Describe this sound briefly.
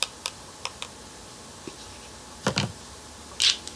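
Makeup tools being handled: a quick run of light plastic clicks and taps.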